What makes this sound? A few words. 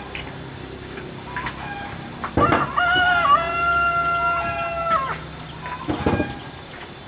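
rooster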